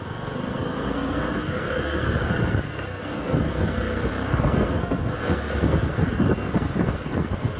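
Motorcycle engine running as the bike rides along, its note climbing over the first couple of seconds as it picks up speed, with wind on the microphone.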